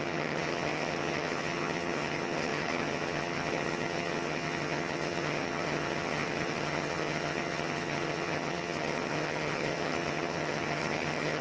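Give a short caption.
Steady drone of a plastic blown-film extrusion line running.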